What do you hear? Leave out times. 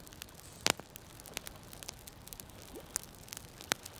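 Small campfire of split kindling crackling: irregular sharp pops and snaps over a faint low hiss.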